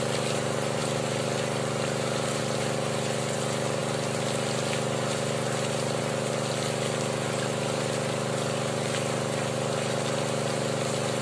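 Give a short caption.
Small engine-driven water pump running steadily at one speed, pushing water through the hose into a hand-turned bore-well drill pipe to flush the cuttings out.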